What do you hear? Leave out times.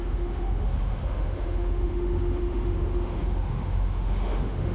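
JR East 115-series electric train standing at a platform with its doors open, its onboard equipment running steadily.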